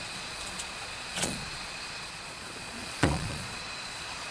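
Two dull, heavy clunks about two seconds apart, the second one louder, like a door or lid being shut. Behind them runs a steady high-pitched hum.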